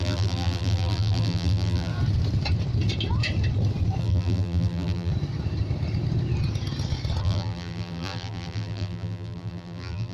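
Motorcycle engine running steadily with a low hum, heard from the pillion seat, with faint voices now and then.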